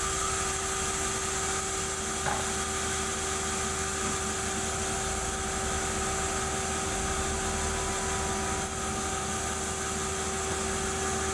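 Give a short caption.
Vertical band sawmill running and cutting through a durian log: a steady machine drone with a high whine.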